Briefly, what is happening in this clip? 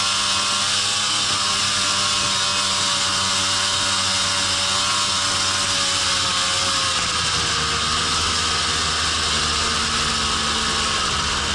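Snowmobile engine running steadily under the rider, its pitch shifting a little with the throttle, over a steady hiss.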